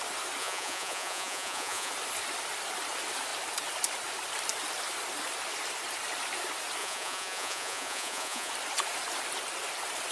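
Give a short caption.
Steady rushing of running water, like a stream, with a few faint clicks.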